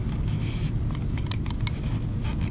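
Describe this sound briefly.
Steady low rumble with a constant hum.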